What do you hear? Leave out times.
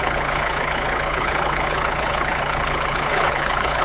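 Tractor engine idling steadily, an even engine sound without change.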